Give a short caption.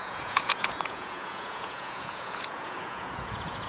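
Outdoor pond-side bird ambience: small birds singing, repeating short high falling notes, over steady background noise.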